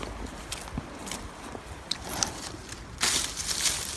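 Soft footsteps on grass and soil between rows of strawberry plants, with scattered small clicks and rustles, and a louder rustle of leaves about three seconds in.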